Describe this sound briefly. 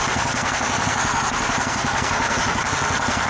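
Portable sawmill's engine idling steadily, not cutting.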